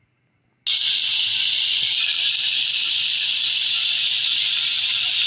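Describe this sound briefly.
Frozen chicken sausage slices sizzling in a dry non-stick frying pan, a steady hiss as the thawing meat gives off its water.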